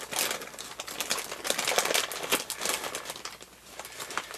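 Clear plastic zip-top bags crinkling and rustling as hands rummage through them, in irregular crackly bursts.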